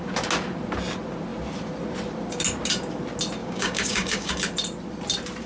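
Sears Roebuck ceiling fan (Emerson 1895 Series) running with a faint, steady motor hum, overlaid by irregular light clicks and ticks that bunch together about three and a half seconds in.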